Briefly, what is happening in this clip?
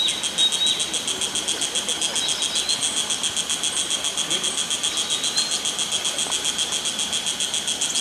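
Forest ambience: a steady, high-pitched insect drone that goes on throughout, with short chirping bird calls repeating over it.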